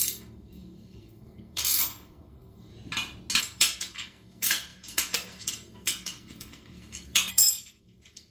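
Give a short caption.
Hand wrench clinking and clicking against bolts and a steel bracket as the bracket is bolted onto a rear differential.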